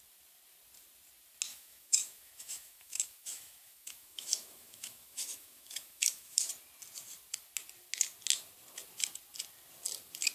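Scissors snipping repeatedly at a plastic drinking straw: a run of short, crisp snips, about two or three a second, starting after a quiet second and a half.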